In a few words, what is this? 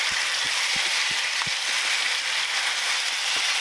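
frying pan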